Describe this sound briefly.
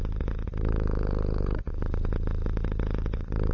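A domestic cat purring loudly and steadily.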